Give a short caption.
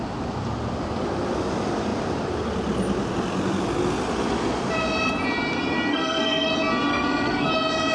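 Road traffic passing close by.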